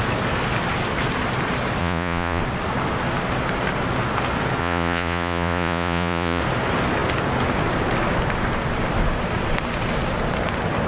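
A large warehouse fire burning: a steady rushing noise with a few faint pops, and a low engine hum underneath that shows more plainly near the end.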